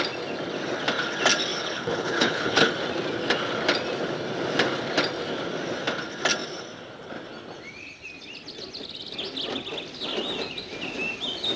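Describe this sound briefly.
Electric tram running on rails, its wheels clicking over the rail joints, with grinding and squealing from the wheels.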